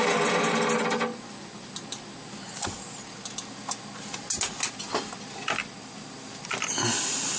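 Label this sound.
stepper motor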